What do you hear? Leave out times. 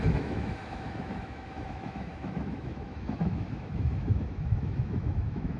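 Two-car JR West KiHa 47 diesel railcar set passing at close range, its wheels clacking over the rail joints.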